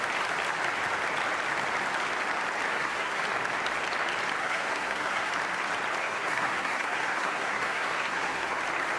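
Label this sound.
applause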